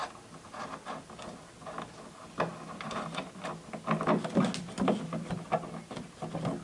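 Hands handling and pressing on a hollow plastic fuel tank: irregular taps, knocks and creaks of the plastic, with the sharpest knocks about two and a half and four and a half seconds in.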